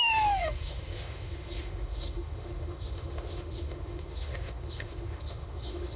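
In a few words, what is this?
cat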